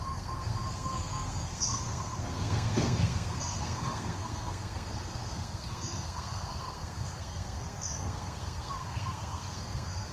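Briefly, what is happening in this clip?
Forest ambience.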